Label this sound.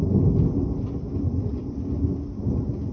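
thunder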